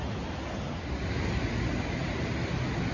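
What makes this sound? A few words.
ambient noise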